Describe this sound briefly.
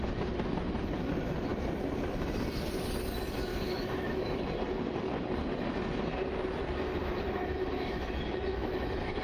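Freight train's tank cars and boxcars rolling past at steady speed, steel wheels running on the rails.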